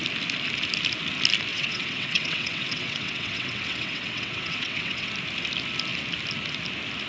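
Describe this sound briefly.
Freezing rain falling on an eagle nest.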